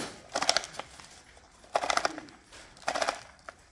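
Stihl string trimmer head being turned by hand to wind in new line, its ratchet giving three bursts of rapid clicking about a second apart.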